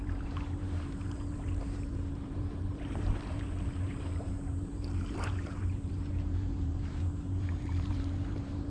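A steady low motor hum with a constant drone running under it, broken by a few light clicks and knocks as the bait bucket and scoop are handled.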